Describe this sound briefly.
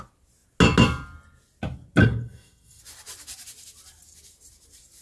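Seasoning shaken from a plastic shaker over diced potatoes and ham in a stainless steel Instant Pot inner pot.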